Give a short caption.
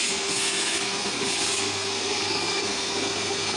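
Large engine lathe running while turning a stainless steel (1.4301) cylinder: a steady machine drone with a constant mid-pitched tone.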